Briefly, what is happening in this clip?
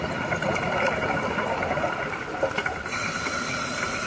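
Underwater sound of a scuba diver's regulator heard through the camera housing: a stretch of exhaled bubbles.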